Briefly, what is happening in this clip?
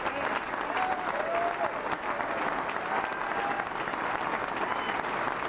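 Large audience applauding steadily, with a few voices calling out over the clapping.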